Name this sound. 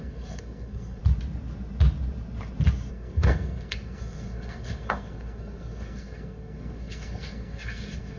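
spatula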